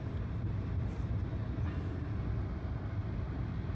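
Inside the cabin of a 2006 Chrysler 300, the climate-control blower fan runs steadily, pushing air through the dash vents, over the low hum of the 3.5-litre V6 idling. The heater and blower are working.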